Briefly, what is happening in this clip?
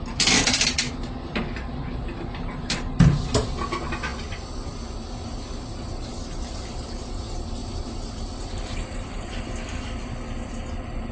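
Steady low rumble of a Metro-North M3 commuter railcar.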